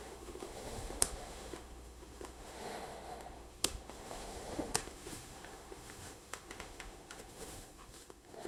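Hands pressing a motorcycle helmet's padding and plastic trim pieces into place: soft rustling of fabric and foam with three sharp plastic clicks as the pieces snap in.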